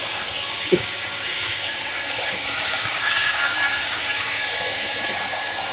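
Handheld hair dryer blowing steadily as it dries a dog's wet coat. A brief sharp sound comes about half a second in.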